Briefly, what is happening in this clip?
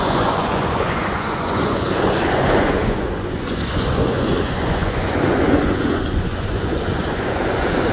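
Wind buffeting the microphone over waves washing onto a sandy shore, a steady rushing noise that swells and eases, with a few faint clicks.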